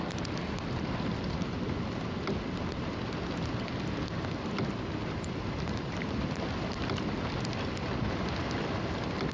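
Rain drumming on a car, heard from inside the cabin: a steady hiss with many sharp, separate ticks of drops hitting the roof and windshield.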